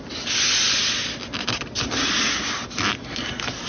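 A hand rubbing and pressing a glue-coated cardboard cutout flat onto a sheet of foam core board, a few dry rasping strokes about a second each.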